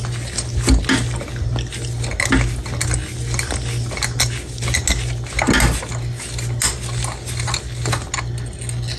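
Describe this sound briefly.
Scattered light metal clicks and clinks from a socket extension being turned by hand in a spark plug well as a loosened spark plug is unthreaded, over a low steady hum.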